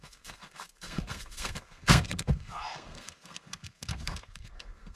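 Scattered knocks and clunks of a plastic storage tote being handled, with footsteps in snow; the loudest knock comes about one and a half seconds in. Near the end, wind buffets the microphone as a steady rushing.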